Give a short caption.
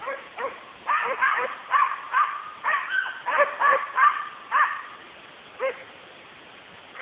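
A faint, rapid series of short, pitched animal calls from something out of sight.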